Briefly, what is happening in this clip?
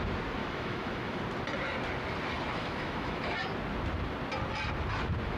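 Eggs sizzling steadily in butter on a Blackstone steel flat-top griddle, with a metal spatula scraping and knocking on the griddle plate as omelets are folded and lifted.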